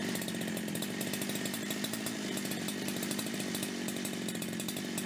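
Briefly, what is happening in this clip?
Husqvarna 372XP X-Torq two-stroke chainsaw engine running at full throttle with no load, holding one steady high pitch with no rise or fall. The saw is being tuned to its no-load top speed, about 13,000 rpm, with an inductance tachometer.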